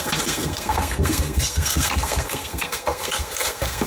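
A child chewing chewy Mike and Ike candies close to the microphone, noisily, like a horse: irregular mouth clicks and smacks several times a second with soft low thumps.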